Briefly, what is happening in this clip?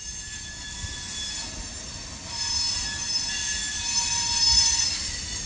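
Freight hopper cars rolling past on curved track, their wheels squealing in high-pitched tones that swell and fade in waves over a low rolling rumble.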